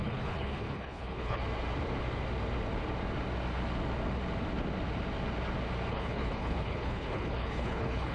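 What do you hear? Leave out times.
Triumph Tiger 1200's three-cylinder engine running under way, heard from on the motorcycle, its note rising and falling.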